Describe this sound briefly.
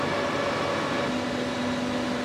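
Steady hum of machine-shop machinery running, with several steady tones over a noisy bed.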